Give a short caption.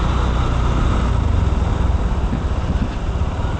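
A motorcycle being ridden along a road, its engine running steadily under a low rumble of wind and road noise.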